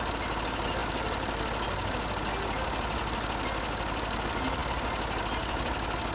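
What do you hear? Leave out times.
Tractor engine running steadily as the tractor is driven along.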